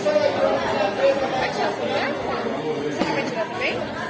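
Many diners talking at once in a crowded restaurant: a steady din of overlapping conversation in a large, echoing room.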